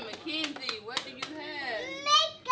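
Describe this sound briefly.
Young children's excited voices and squeals.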